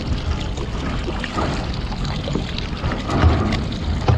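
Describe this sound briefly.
Water lapping and trickling around a kayak hull.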